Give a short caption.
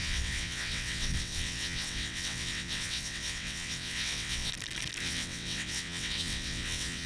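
Snowboard riding through deep fresh powder.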